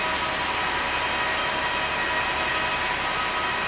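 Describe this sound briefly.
Airbus A321neo airliner during pushback: a steady turbine whine, several high tones held over a constant rushing noise, with no change in level.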